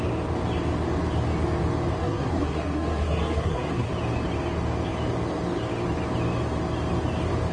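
Window air conditioner running steadily: compressor hum under the rush of its fans.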